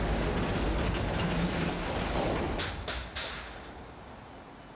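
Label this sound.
metal gate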